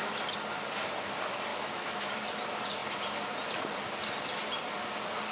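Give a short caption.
Steady outdoor hum of insects, with short, high bird chirps scattered through it.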